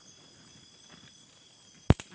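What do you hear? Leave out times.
Night insects, crickets among them, chirring steadily in a high chorus.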